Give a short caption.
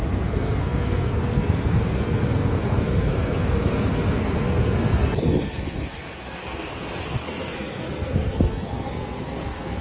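Tractor cab interior: engine drone under a steady hum.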